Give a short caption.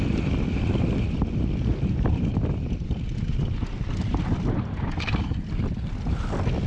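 Heavy wind buffeting on an action camera's microphone during a fast downhill mountain-bike descent on dry dirt and gravel. Tyres rumble over the loose surface, and the bike rattles and knocks repeatedly over bumps throughout.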